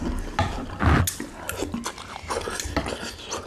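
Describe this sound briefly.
Metal fork and wooden utensils scraping and clicking in a glass dish of soup with noodles. The clicks are scattered and irregular.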